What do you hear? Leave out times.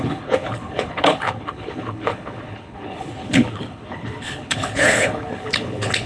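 Close-up eating sounds: a person chewing mouthfuls of tomato rice eaten by hand, with frequent short wet smacks and mouth clicks at an irregular pace.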